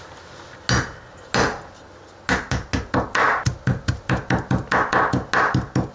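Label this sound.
knife chopping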